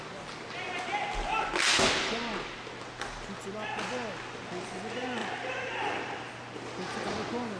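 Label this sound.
hockey puck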